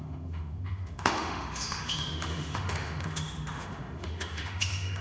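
Table tennis ball clicking sharply against bats and table, a quick irregular series of light knocks, the loudest about a second in. A steady low hum of the hall sits underneath.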